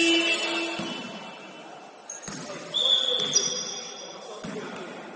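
A basketball bouncing on a sports-hall floor, a few single knocks between about two and a half and four and a half seconds in. Voices call out near the start, and a short shrill tone sounds about three seconds in.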